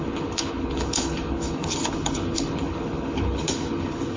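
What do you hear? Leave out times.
Clear plastic wrapping being handled and peeled off a new flip phone: scattered sharp clicks and short crinkles of plastic over a faint steady hum.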